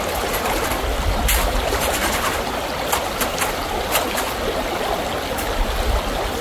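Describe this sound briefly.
Shallow mountain river flowing over stones: a faint, steady rushing.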